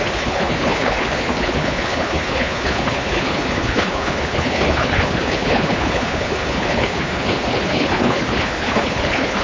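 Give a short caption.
Steady rain drumming on a corrugated zinc (seng) roof, a dense even hiss.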